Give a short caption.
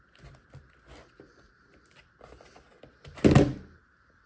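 Plastic clicks and scrapes of a Lenovo ThinkPad T430 battery being unlatched and slid out of its bay.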